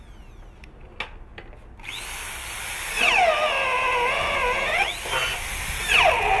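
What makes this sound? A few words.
power drill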